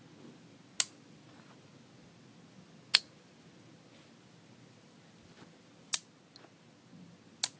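Magnetic toy building rods snapping onto each other, four sharp clicks spaced one to three seconds apart, with a fainter click between the last two.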